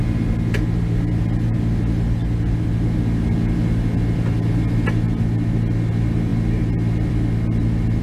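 Cabin noise of a Boeing 767 climbing after takeoff, heard at a window seat beside the engine: a loud, steady rumble with a low engine hum and a fainter high whine. There are a few faint clicks.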